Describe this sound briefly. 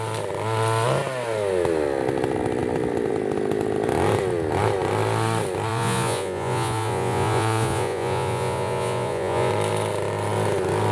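Backpack brush cutter's 63cc Koshi two-stroke engine, converted from a go-ped engine, running under load while cutting grass.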